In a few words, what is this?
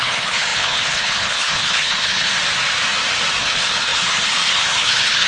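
steam locomotive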